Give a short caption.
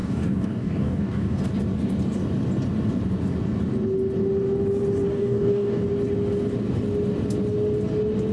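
Cabin noise of an Airbus A350-1000 on the ground, its Rolls-Royce Trent XWB engines running as it taxis: a steady low rumble.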